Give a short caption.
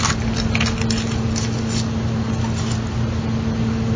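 Chef's knife scraping and cutting along an eel on a cutting board as it is filleted: many short scrapes and clicks over a steady kitchen hum.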